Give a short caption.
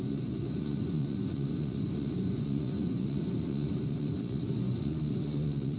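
Jet airliner cabin noise heard inside the cabin: an even, steady low rush of engines and airflow, with a faint steady high whine above it.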